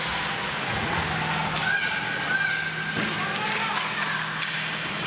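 Ice hockey play in an indoor rink: skates scraping the ice and a few sharp clacks of sticks and puck, with voices calling out around the middle and a steady low hum underneath.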